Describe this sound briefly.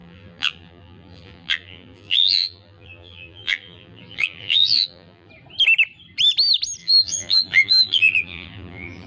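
Oriental magpie-robin (kacer) singing loudly in bursts of rapid, varied high whistles and chirps, with short pauses between phrases.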